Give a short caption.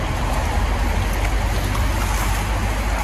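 Shallow pond water sloshing and splashing around a wader's legs and hands as a body-grip trap is lowered into it, over a steady low rumble, with a few sharp clicks.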